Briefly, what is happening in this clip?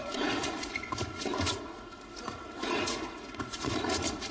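Tennis rally on an indoor court.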